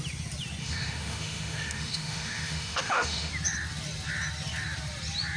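A parakeet gives one harsh squawk in two quick parts about two and a half seconds in. Faint high chirps repeat throughout over a low steady hum.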